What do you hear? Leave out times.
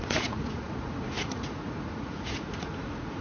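Pages of a paperback picture book being turned by hand.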